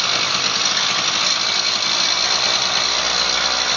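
Skyhawk gas engine on a motorized bicycle running steadily just after being pedal-started, warming up.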